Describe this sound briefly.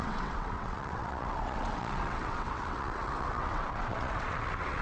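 Wind rumbling on an action camera's microphone on a moving bicycle, with road traffic.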